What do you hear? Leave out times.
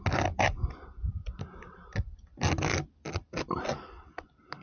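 A nail scratching a cut line into the roof surface as it is swung round a pivot to scribe a circle.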